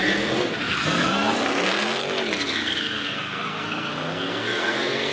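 A car's engine revving hard while its tires screech in a slide: the engine climbs in pitch to a peak about one and a half seconds in, drops back, then climbs again near the end, over a steady tire screech.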